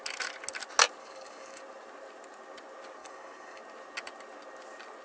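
Small clicks and light metallic rattles from wires and terminal connectors being handled in a three-phase electric motor's terminal box. The sharpest click comes about a second in and a couple of light ticks follow about four seconds in, over a faint steady hum.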